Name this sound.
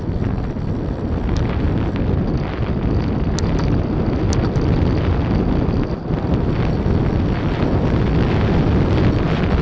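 wind noise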